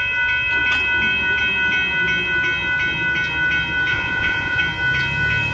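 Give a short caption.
Railroad grade-crossing warning bell ringing with rapid, evenly repeated dings over a steady high ring while the crossing lights flash.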